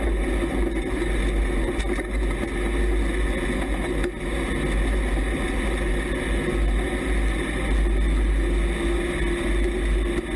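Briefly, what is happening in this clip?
Hobby stock dirt-track race car's engine running hard at racing speed, heard loud from inside the car.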